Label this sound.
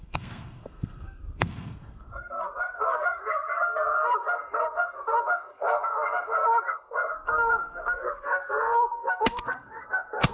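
geese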